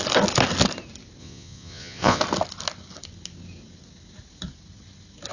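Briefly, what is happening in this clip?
Thin clear plastic clamshell strawberry container crinkling and clicking as it is handled and strawberries are lifted out of it. The sound comes in irregular clusters of crackles with sharp clicks, separated by short quiet gaps.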